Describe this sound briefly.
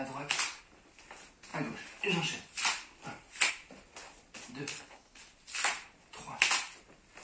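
A man breathing hard through a dynamic plank.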